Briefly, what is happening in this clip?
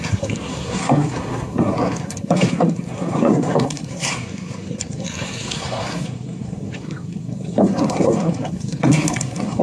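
Collapsible net traps being hauled from the water into a wooden boat: irregular knocks of the frames and pole against the hull, with splashes of water, over a steady low hum.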